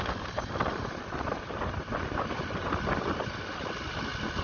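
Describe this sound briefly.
Kubota M6040SU tractor's diesel engine running under load as it pulls a disc harrow through dry soil, with gusts of wind on the microphone.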